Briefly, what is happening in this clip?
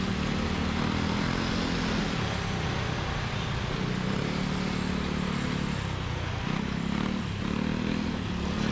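Motorcycle engine running under way, its pitch rising and falling several times with the throttle, over steady wind and road noise on the camera's microphone.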